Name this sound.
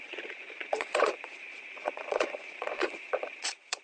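handling parts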